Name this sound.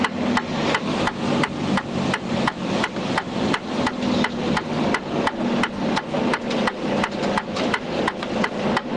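turn signal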